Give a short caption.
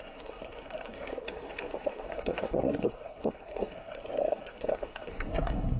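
Underwater sound picked up by a GoPro in its housing: a steady hum dotted with many small crackling clicks.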